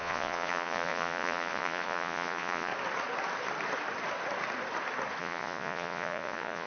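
Steady crowd applause, many hands clapping at an even level.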